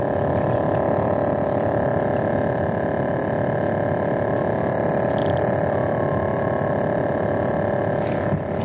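A boat engine running steadily at one pitch, with wind buffeting the microphone.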